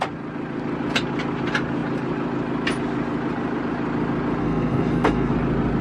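John Deere 5101E tractor's four-cylinder diesel engine running, heard from inside the cab as the tractor moves, growing slowly louder. A few sharp clicks sound over it.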